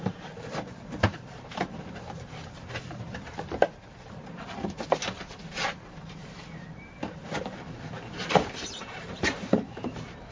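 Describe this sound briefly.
A cardboard shipping box being opened by hand: packing tape cut and peeled, flaps pulled open.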